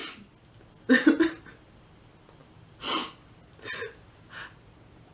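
A woman crying in short sobs and gasping, sniffling breaths, about five in all, the loudest and most voiced about half a second in. The crying is put on, a mock sob rather than real distress.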